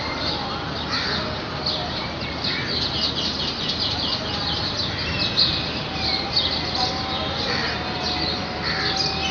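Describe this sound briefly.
Many birds chirping at once: a constant busy twitter of quick high calls with a few longer whistled notes.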